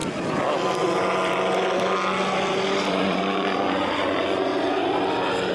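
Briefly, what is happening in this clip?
MD 500 light helicopter's turboshaft engine and rotors running hard through an aerobatic display, with the pitch sliding down and back up as it passes and turns.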